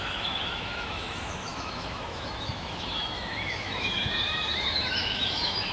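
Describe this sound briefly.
Songbirds chirping and singing throughout, many short high calls overlapping, over a steady low background rumble.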